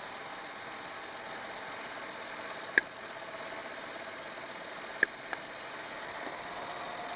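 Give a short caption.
Nissan Pathfinder engine idling steadily with the air conditioning running while the AC system is charged with refrigerant.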